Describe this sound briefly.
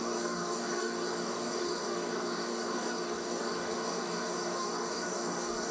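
ProtoTRAK RMX CNC milling machine running a chamfer cut by itself: a steady high whine of several tones from the spindle and axis drives.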